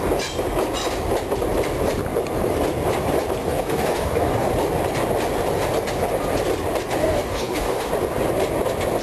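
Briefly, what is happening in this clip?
A long train of empty mineral hopper wagons rolling past at close range: a steady rolling rumble of steel wheels on rail, with a few clicks as wheels cross rail joints.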